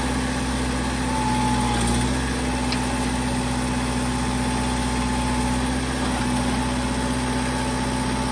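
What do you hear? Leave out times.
Kubota L45 backhoe's diesel engine running steadily while the backhoe arm is worked.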